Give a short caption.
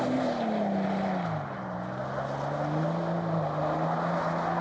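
Ford Ranger pickup engine revving up and down again and again as the truck spins doughnuts, with its tyres spinning and hissing through loose dirt.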